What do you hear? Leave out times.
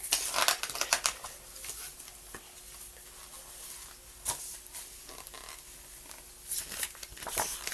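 Pages of a hardcover picture book being turned and the book handled close to the microphone.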